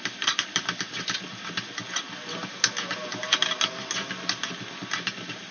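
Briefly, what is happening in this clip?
Sliced green chillies, ginger and garlic sizzling and crackling in hot oil while a wooden spatula stirs them through.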